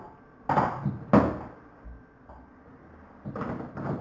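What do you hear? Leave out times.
Knocks and bumps from a man handling a hard-shell suitcase.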